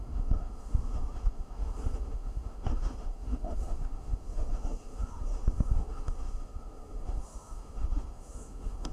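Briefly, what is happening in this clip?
Outdoor ambience on a handheld microphone: an uneven low rumble with irregular knocks, and faint voices of people in the distance.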